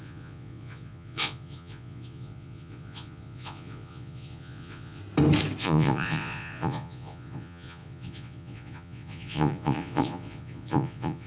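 Handling knocks and clicks from a small wooden Christmas countdown ornament as a paper pull-tab is worked out of it by hand. There is a sharp click about a second in, two louder knocks with a short scrape halfway through, and a few light taps near the end.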